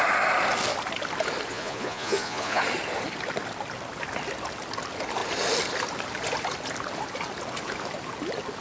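Choppy, wind-driven reservoir water lapping and slapping against a stone bank, with louder splashes every few seconds.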